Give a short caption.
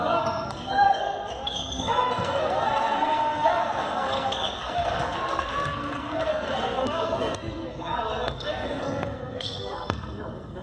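Basketball game in a gym: a ball dribbled on the hardwood court amid players and spectators calling out, echoing in the large hall.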